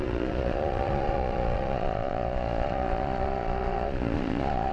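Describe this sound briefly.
Motorcycle engine running at road speed under a steady rush of wind noise. The engine note holds mostly steady and dips and rises again several times as the throttle is rolled off and back on.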